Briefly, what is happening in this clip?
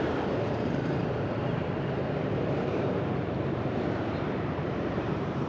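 Motorbike traffic heard from a moving scooter.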